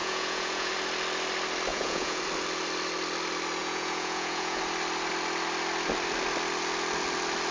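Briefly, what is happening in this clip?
A Mitsubishi Shakti tractor's diesel engine runs steadily while driving a generator through its PTO shaft.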